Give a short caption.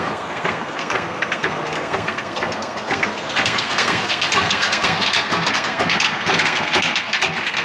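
Water gushing from a well pump's outlet pipe into a concrete channel, a steady rushing splash.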